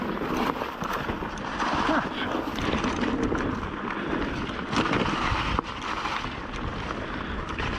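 Mountain bike riding fast down a dry-leaf-covered dirt trail: steady wind rush on the microphone, tyres rolling through leaves and dirt, and frequent short knocks and rattles from the bike over bumps.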